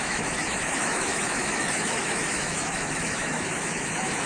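Sea surf: small waves breaking and washing up over wet sand, a steady rushing noise.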